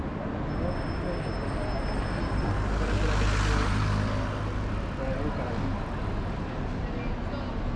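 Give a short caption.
Busy city street traffic with people chatting in the background; a car passes close by.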